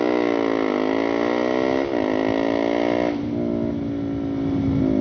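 KTM RC250 motorcycle engine running on the move. The revs rise and fall, shift suddenly in pitch about two seconds in, then hold steady at cruise.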